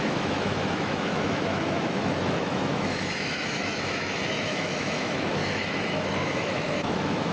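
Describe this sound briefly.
Steady, loud machinery noise on a factory floor, with a high hiss that swells and fades several times.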